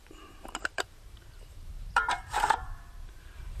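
A few light clicks and knocks of handling gear around the clay target thrower about a second in, then a brief mutter of voice.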